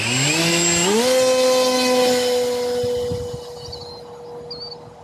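A small brushless electric motor (1806, 2230 kV) with a 6x4 propeller on a foamboard RC plane, spooling up to high throttle for launch. Its whine rises in pitch in two steps over about the first second, then holds steady and fades as the plane climbs away. It runs near full throttle, which this under-powered model needs to stay in the air.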